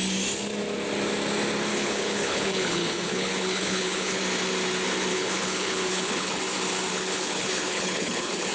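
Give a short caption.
Hot rod semi truck's turbocharged diesel engine running hard.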